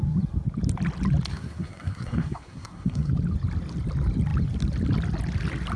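Wind buffeting the microphone in an uneven low rumble, with small splashes and water lapping at the sea surface crackling through it.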